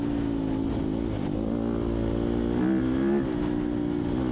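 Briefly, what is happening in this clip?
Enduro dirt bike engine heard from on the bike while riding a trail, its pitch rising and falling over and over as the throttle opens and closes, with a few brief drops in the engine note.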